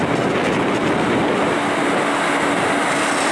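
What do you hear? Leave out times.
PKP Cargo ET22 electric freight locomotive and its train of Talbot hopper wagons rolling past, a steady rumble of wheels on rails with clickety-clack over the joints.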